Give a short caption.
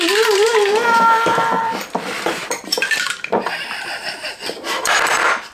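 Ice rattling and clinking inside a stainless-steel cocktail shaker as it is shaken by hand.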